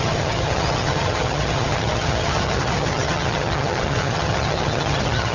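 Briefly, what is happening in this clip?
Outdoor ambience.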